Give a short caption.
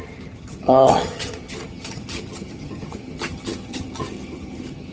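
A deck of oracle cards being shuffled in the hands: a faint, continuous run of quick little clicks as the cards slide and tap against each other.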